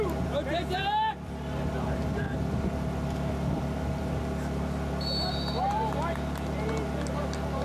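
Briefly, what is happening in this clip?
Outdoor sound of a lacrosse game: scattered shouts and calls from players and spectators.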